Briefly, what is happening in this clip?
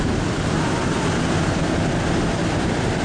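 Sea surf breaking and washing up a sandy beach, a steady rushing noise.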